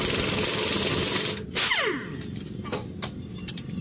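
Pneumatic impact wrench on a pickup's wheel nuts, rattling continuously, then stopping about one and a half seconds in with a falling whine as it spins down. A few light metallic clicks follow.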